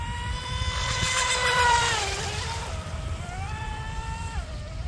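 Electric RC mono boat's motor and propeller whining at speed, its hull fitted with lifting strakes. The steady high whine drops in pitch about two seconds in, climbs back a second later, and falls again near the end.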